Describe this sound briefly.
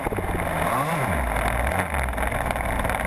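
Small engine of a radio-controlled speedboat running at speed, heard from on board.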